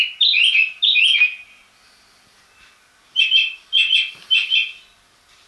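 A small bird chirping: two runs of several quick, high tweets, with a pause of about a second and a half between them.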